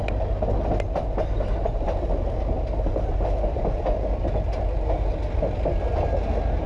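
Durango & Silverton narrow-gauge train rolling on the rails: a steady rumble with scattered clicks and knocks from the wheels and cars.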